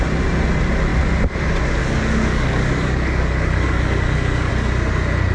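Motor scooter running at riding speed: a steady low engine hum under even wind and road noise, with the engine getting louder near the end.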